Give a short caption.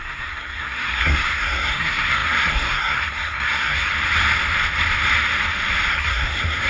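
Skis sliding and carving over packed snow with a steady hiss, over a low rumble of wind on the camera's microphone.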